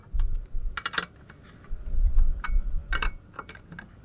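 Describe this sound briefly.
Spanners clinking against a nut and bolt as they are tightened on an aluminium solar-panel mounting bracket: scattered sharp metal clinks, along with a few dull low rumbles.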